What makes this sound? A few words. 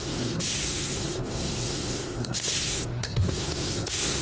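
palette knife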